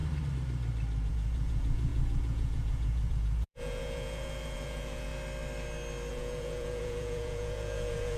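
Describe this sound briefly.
Lexus GS F's 5.0-litre V8 idling through an aftermarket cat-back exhaust: a steady low rumble.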